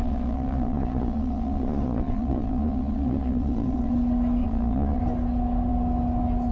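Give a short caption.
Ship's machinery droning steadily with a constant low hum, over a low rumble of wind and sea.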